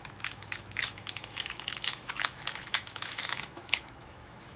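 Foil wrapper of a Pokémon booster pack crinkling and crackling as it is handled and torn open, a quick run of crackles that stops about four seconds in.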